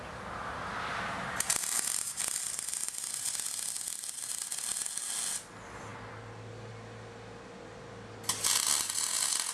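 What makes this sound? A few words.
welder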